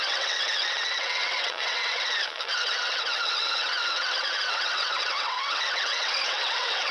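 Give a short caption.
LaTrax Teton RC truck's brushed electric motor and gear drivetrain whining loudly, heard from a camera riding on the truck, its pitch wavering up and down with the throttle.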